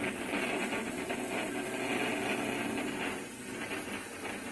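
Two HEXBUG Transformers Warriors battling robots buzzing and rattling steadily on a plastic arena as their vibration motors drive them about, clattering against each other as they fight.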